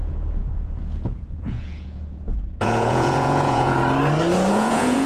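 BMW 540i G30's tuned 3.0-litre inline-six accelerating at full throttle. After about three seconds of low rumble it comes in suddenly loud, its pitch holding for a moment and then climbing steadily.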